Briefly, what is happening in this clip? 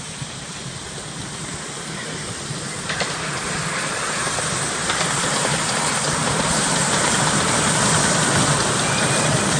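Miniature LNER A4 Pacific steam locomotive passing close by with its train of open carriages.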